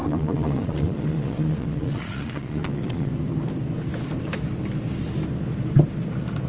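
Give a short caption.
Cabin of the Predigtstuhlbahn aerial tramway running along its ropes: a steady low hum and rumble.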